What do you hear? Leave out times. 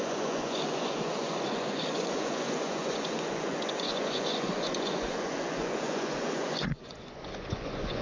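Steady rush of river water running over a riffle, with some wind on the microphone.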